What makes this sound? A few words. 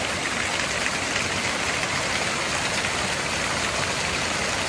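waterfall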